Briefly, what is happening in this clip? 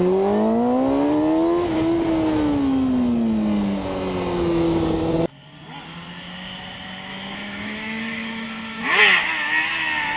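Motorcycle engines heard from the bike itself. First a Honda sport bike revs up and drops back several times through the gears.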